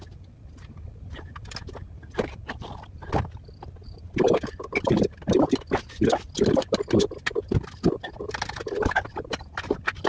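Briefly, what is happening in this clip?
Scattered knocks, clicks and scrapes of a steel motorcycle jack and wooden blocks being handled and set in place on a concrete floor.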